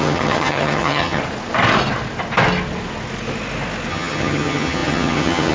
Nørgårdvej, Struer, Danimarca - Bulldozer machine working
Bulldozer machine working on a construction site
30 September 2022, 16:22